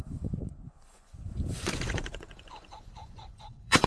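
Footfalls in tall grass, then a pheasant flushing with a loud burst of fast wingbeats about one and a half seconds in. A single 12-gauge over-and-under shotgun shot comes right at the end and is the loudest sound.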